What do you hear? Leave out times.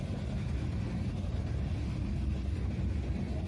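Freight train's hopper cars rolling past at speed, a steady loud rumble of steel wheels on the rails.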